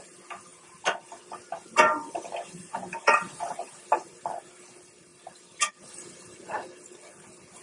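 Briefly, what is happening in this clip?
Sliced onions sautéing in a copper-bottomed stainless steel pan, stirred with a utensil that clinks and scrapes against the pan at irregular intervals over a faint sizzle.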